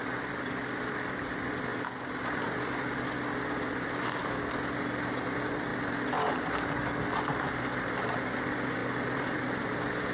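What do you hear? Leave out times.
New Holland 7630 tractor's diesel engine running steadily while its Lavrale articulated side-arm mower cuts roadside brush, the sound growing louder as the tractor comes closer.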